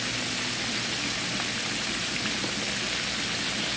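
Breaded carp pieces frying in a skillet of hot oil: a steady sizzle.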